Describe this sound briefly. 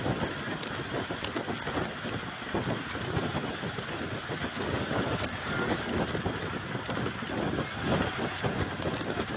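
Steady running noise of a moving vehicle heard from inside: a constant rumble with fine, continuous rattling.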